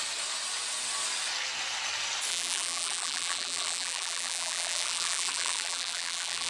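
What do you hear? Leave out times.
Angle grinder cutting the steel at a Lada's door pillar, running steadily under load with its pitch shifting a little as it bites. It is cutting away door hinges that have rusted through.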